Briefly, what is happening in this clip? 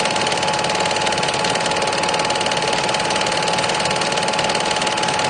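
Steady mechanical whirr of a Super 8 film projector running, with a constant hum-like tone over an even hiss, unchanging throughout.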